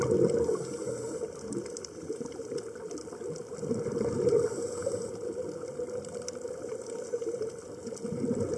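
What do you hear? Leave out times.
Scuba breathing heard underwater.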